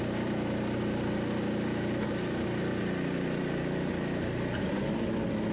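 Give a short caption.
Tecumseh Snow King 5 hp single-cylinder engine of a Craftsman 522 two-stage snowblower running steadily.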